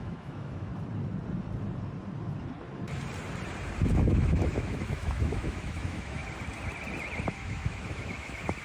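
Storm wind and heavy rain, with gusts buffeting the microphone. The sound changes abruptly about two and a half seconds in, bringing a steady high-pitched tone under the rain. Loud gusts hit the microphone about three and a half seconds in and again near the end.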